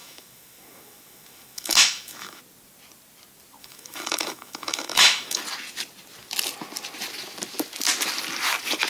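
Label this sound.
wrapping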